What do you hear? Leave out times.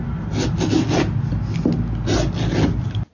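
A blade cutting through the thread wound on a spool.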